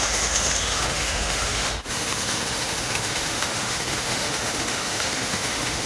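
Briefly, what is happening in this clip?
Steady rushing noise of running water, broken by a few abrupt cuts.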